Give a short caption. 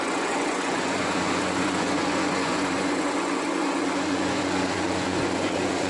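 Electric floor fan running with a steady motor hum and rushing air.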